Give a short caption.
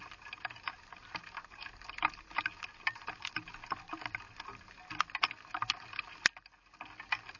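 Rain striking a car's windshield and body, heard from inside the car: a dense, irregular run of sharp ticks over a steady hiss.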